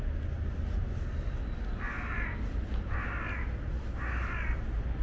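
A crow cawing four times, about a second apart, over a low steady rumble.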